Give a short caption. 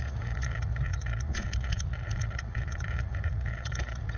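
Steady wind rumble and road noise from a bicycle-mounted GoPro while riding.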